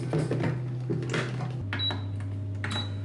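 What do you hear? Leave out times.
Clinks and knocks of ingredients and water going into the stainless steel bowl of a Yammi kitchen robot, over a steady low hum.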